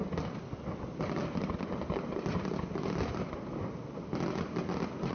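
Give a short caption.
Aerial fireworks shells bursting in a dense, overlapping barrage of booms and crackle.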